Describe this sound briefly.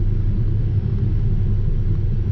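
Steady cockpit noise of a Cessna Citation Mustang's two Pratt & Whitney PW615F turbofans running at low power while the jet taxis, a deep even hum that does not change.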